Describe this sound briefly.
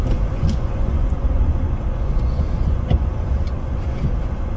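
Road and engine noise inside a moving car's cabin.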